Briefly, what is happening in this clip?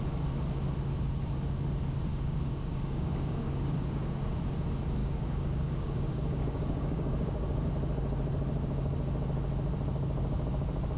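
Helicopter in flight: a steady, loud drone of engine and rotors with a strong low hum.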